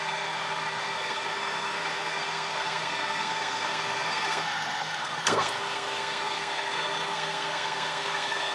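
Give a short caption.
Manual metal lathe running steadily with a machinery hum and several held tones, while a tap held in the tailstock drill chuck power-taps the drilled hole in the bar stock.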